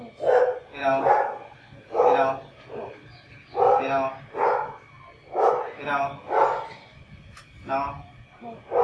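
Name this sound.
dog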